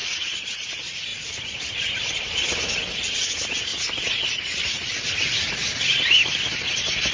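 Large flock of budgerigars chattering: a dense, continuous twittering of many overlapping chirps.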